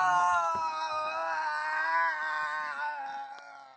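A teenage boy's long, high-pitched scream, a drawn-out "No!", held for about three seconds. It sinks slowly in pitch and fades away near the end.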